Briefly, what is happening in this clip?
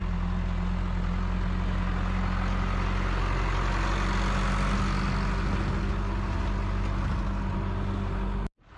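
Farm tractor engine running steadily as the tractor drives through shallow seawater.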